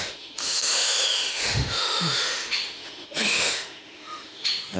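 Men breathing hard in ragged gasps, with a short falling groan about two seconds in and another voiced grunt near the end.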